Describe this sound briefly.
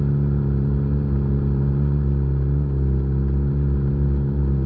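Kawasaki superbike engine running steadily at low revs.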